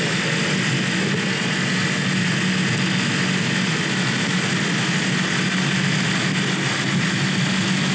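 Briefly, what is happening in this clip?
50cc moped engine running steadily at cruising speed, heard from on the bike with a steady rushing noise of wind and road.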